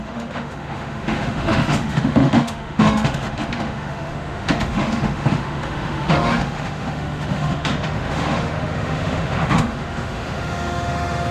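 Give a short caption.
Cat 304E2 mini excavator's diesel engine running while it digs.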